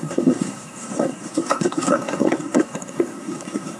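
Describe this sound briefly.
Hands rummaging through a wooden shop drawer: small scrap-wood offcuts clattering and knocking against each other and the drawer, with rags rustling, as irregular clicks and knocks.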